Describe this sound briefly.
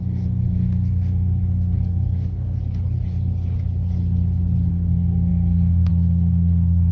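A steady low hum, with faint soft clicks and rustles from a metal crochet hook and cotton yarn being worked into a foundation chain.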